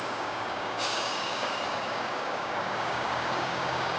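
KiHa 85 series diesel railcar with Cummins engines, running steadily as it creeps slowly along the platform. About a second in, a steady high hiss starts suddenly and continues.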